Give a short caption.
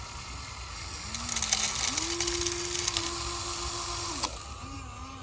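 Huina 1593 RC excavator's electric motors whining in short runs that start and stop, each at a steady pitch that steps up or down as the boom, arm and bucket move.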